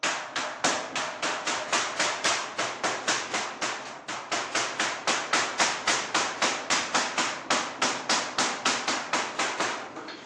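A wooden mallet beating a metal sheet flat on the floor, for the back panel of a sheet-metal almirah. The strikes are loud and rapid, about four a second, starting a moment in and going on steadily.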